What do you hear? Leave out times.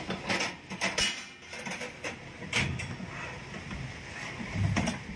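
Scattered metallic clinks and rattles of a gas range's wire oven rack being knocked and shifted with a long metal rod, over a steady hiss.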